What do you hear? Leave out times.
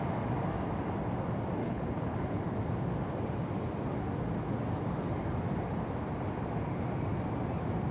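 Steady running rumble of a Taiwan High Speed Rail train moving at speed, an even roar with no breaks, with a faint high whine in the later part.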